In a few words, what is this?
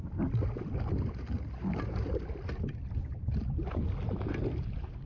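water splashing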